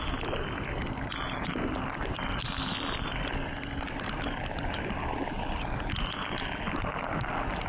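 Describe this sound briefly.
Wind rushing over the microphone and a mountain bike's tyres hissing on a wet road during a fast descent.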